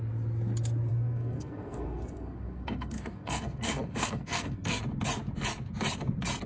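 Hand ratchet clicking at about three clicks a second as its handle is swung back and forth, running a door-mirror mounting bolt into plastic. The clicks start about two and a half seconds in, after a brief low hum.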